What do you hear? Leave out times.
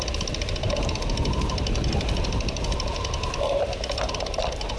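A bicycle being pushed along stone and cobbled pavement: a steady low rumble with a fast, even rattle from the rolling wheels and the bike-mounted camera. Street noise and passing voices sit underneath.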